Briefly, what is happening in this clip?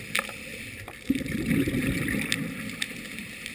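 Scuba diver breathing through a regulator underwater.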